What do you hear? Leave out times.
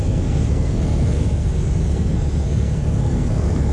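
Pitts S-1S biplane's engine and propeller running steadily, heard from inside the cockpit, with a deep low-pitched drone and no change in level.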